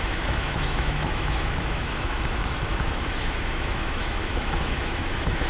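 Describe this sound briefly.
Computer keyboard typing: sparse, faint keystrokes over a steady low hum.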